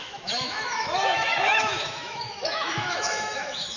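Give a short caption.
Basketball court sound in an arena hall: a ball being dribbled on the hardwood floor, sneakers squeaking as players move, and players calling out.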